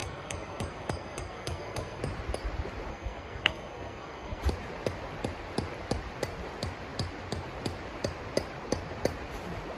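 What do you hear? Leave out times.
A tent stake being hammered in.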